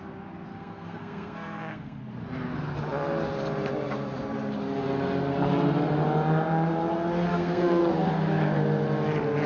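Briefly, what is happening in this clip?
Mercedes-Benz CLK AMG DTM race car's naturally aspirated 4.0-litre AMG V8 at racing speed, revving up and falling back in pitch through gear changes.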